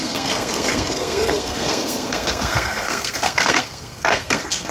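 Skateboard wheels rolling on concrete with a steady grinding rumble, then several sharp clacks of the board hitting the concrete about three and a half to four and a half seconds in.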